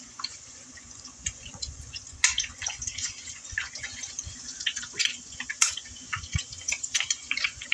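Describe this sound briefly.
Eggs frying in hot fat in a nonstick pan: a steady sizzle with dense, irregular crackling pops.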